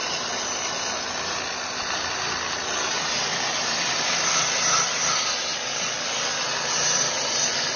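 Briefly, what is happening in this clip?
Makita angle grinder with a grit-impregnated nylon bristle brush running and scrubbing against a painted metal bus body, a steady motor hum under a harsh rasping hiss. The brush is scuffing the old paint around the rivets to give the new paint grip.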